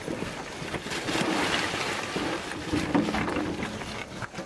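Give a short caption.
Hand tools working a dry dirt yard: irregular scrapes and knocks of a shovel, hoe and broom against soil, wood scraps and leaf litter.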